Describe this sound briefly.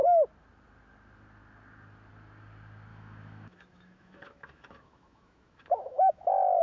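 Spotted dove cooing.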